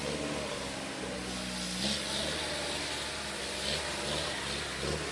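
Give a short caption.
Off-road 4x4's engine running hard under load, its revs rising and falling repeatedly as it drives through deep muddy water, with water splashing and churning around the wheels.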